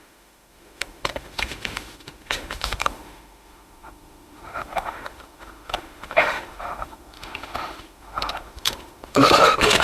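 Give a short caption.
Handling noise on a phone's microphone: scattered clicks, taps and scrapes as the phone is moved about.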